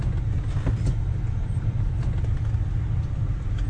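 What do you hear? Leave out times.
Motorhome engine and road noise heard from inside the cab while driving slowly through a tight turn: a steady low rumble with a few light clicks.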